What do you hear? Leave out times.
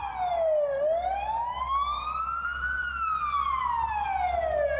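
Emergency vehicle sirens in wail mode.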